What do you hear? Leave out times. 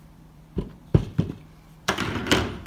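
Plastic ink pad cases knocking on a craft table and against a rubber stamp as they are set down, picked up and pressed onto the stamp.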